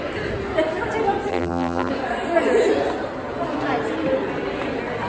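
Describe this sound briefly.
Indistinct chatter of many shoppers' voices overlapping in a busy department store, with the echo of a large hall.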